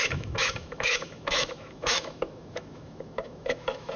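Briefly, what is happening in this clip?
Hand ratchet clicking in short runs as T15 Torx screws are driven into the ignition control module on a coil pack, the clicks coming quickly at times.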